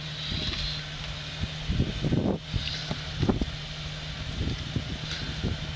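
Jeep Wrangler engine running steadily at low revs while the Jeep crawls up a rock ledge, with a few short louder bursts about two to three and a half seconds in.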